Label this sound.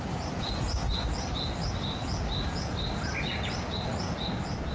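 bird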